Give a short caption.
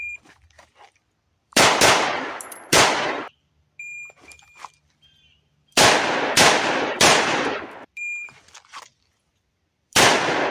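Handgun fire from a .45 ACP HK45 Compact pistol and a Taurus 692 revolver in timed drill strings: single shots, pairs and fast strings of five to seven shots, each sharp crack trailing off in an echo. Short high shot-timer beeps sound between several of the strings.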